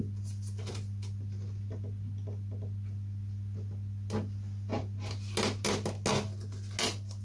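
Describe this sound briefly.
Craft knife cutting and peeling the covering film off a model glider's fuselage.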